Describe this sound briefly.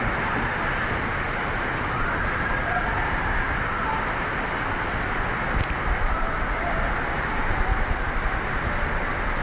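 Steady outdoor rushing noise with heavy wind rumble on the microphone, over which faint distant shouts rise now and then.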